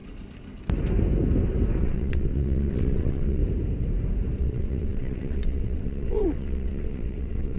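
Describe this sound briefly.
Steady low rumble of wind buffeting an action-camera microphone on an open boat.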